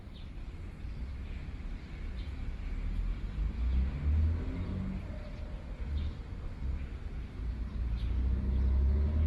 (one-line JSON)
{"title": "Yuanshan Park, Yuanshan Township - in the Park", "date": "2014-07-22 11:55:00", "description": "in the Park, Quiet park, Birds singing\nSony PCM D50+ Soundman OKM II", "latitude": "24.75", "longitude": "121.72", "altitude": "22", "timezone": "Asia/Taipei"}